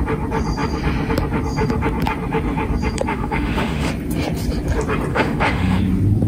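A dog panting rapidly and evenly.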